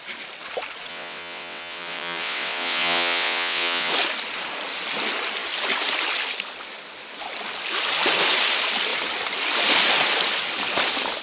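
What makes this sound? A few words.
waves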